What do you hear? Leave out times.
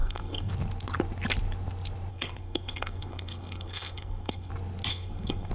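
Close-miked mouth sounds of someone sucking a Dum Dum lollipop: irregular wet smacks and sharp clicks.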